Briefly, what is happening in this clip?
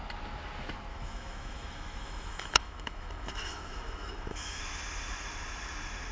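A man snoring in his sleep.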